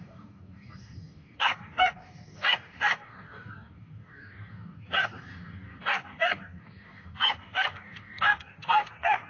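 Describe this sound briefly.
A husky barking in short, high yips, mostly in quick runs of two to five, with a few longer drawn-out calls between them. A steady low hum runs underneath.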